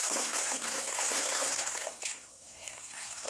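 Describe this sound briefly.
Hands swishing and splashing through water thick with wet sand-cement in a plastic tub, in repeated bursts with quieter spells between.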